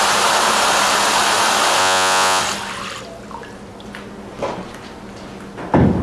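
Water from a hose running into a shallow tray, a steady rush that dies away about two and a half seconds in. A few light knocks follow, with a louder thump near the end.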